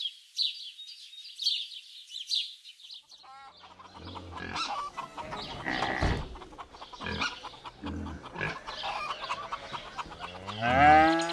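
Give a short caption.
Farmyard birds.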